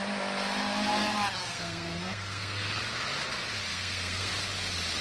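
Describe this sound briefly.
Rally cars driven hard one after another on a wet, muddy stage: a Mitsubishi Lancer Evolution and a Ford Focus rally car among them, their engines revving up and falling back through gear changes, with tyre and gravel noise.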